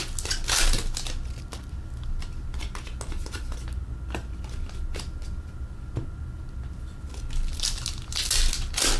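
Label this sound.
card pack wrapper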